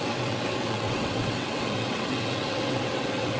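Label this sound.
carpet machine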